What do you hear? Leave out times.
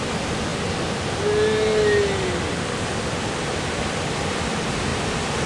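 Ocean surf.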